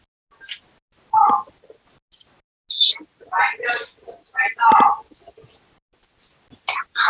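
Soft whispered and murmured speech in short, scattered phrases over a call's audio, as if someone were quietly counting to themselves.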